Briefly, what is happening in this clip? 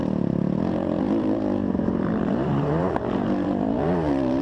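Dirt bike engine heard on board, revving hard and easing off over and over as it is ridden through the track, its pitch climbing and dropping with each throttle change and gear shift.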